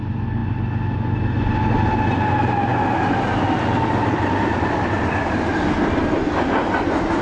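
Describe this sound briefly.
Diesel locomotive air horn sounding three blasts, long, short, long, as a BNSF double-stack intermodal freight train approaches.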